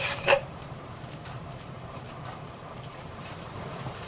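A brief rustle of handling in the first half second, then steady faint background hiss of a small room.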